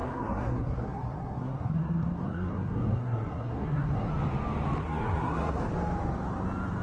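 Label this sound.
fire engine siren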